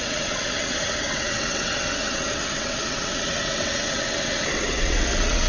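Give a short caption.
Handheld hair dryer running, blowing on a wet husky puppy's fur: a steady hiss.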